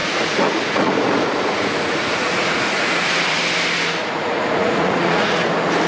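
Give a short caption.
Kobelco 350 NLC hydraulic excavator working through a dig-and-load cycle: diesel engine running steadily under load, with a high hydraulic whine that comes and goes as the boom lifts and the machine swings.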